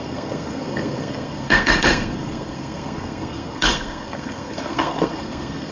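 A metal spoon knocks against the rim of a coconut cream can: three quick taps about one and a half seconds in, then one sharp clink about three and a half seconds in. A few lighter clinks follow as a glass pan lid is handled, over the faint steady hiss of curry simmering in a wok.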